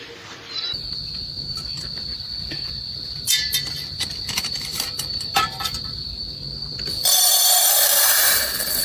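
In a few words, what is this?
crickets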